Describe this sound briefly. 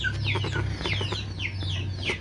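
Young chicks peeping steadily.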